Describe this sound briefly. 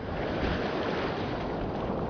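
Surf washing and foaming around the shallows, with wind buffeting the microphone.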